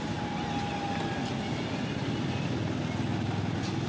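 A motor vehicle's engine running steadily: an even, low, pulsing rumble.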